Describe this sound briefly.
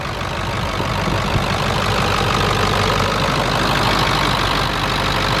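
Ford F-Super Duty truck engine idling steadily, heard close up in the engine bay with the cooling fan and belt-driven accessories turning.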